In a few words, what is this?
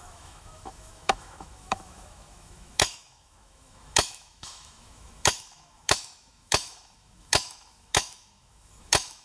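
paintball marker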